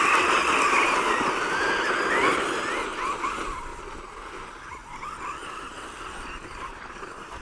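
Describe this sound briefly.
XLF F11A 1/10 electric RC off-road truck running, its motor whine gliding up and down in pitch with the throttle.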